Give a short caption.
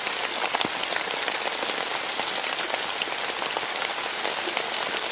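Steady rain ambiance: an even hiss of falling rain, with many small separate drop taps running through it.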